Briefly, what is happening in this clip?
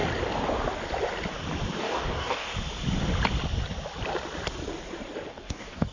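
Wind buffeting the microphone in irregular gusts over small waves washing against a rocky shoreline, with water splashing as a hooked carp is netted and lifted from the shallows.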